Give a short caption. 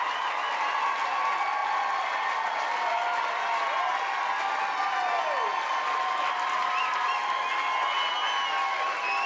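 Theatre audience applauding steadily and at length, with whoops and shouts from the crowd rising over the clapping throughout.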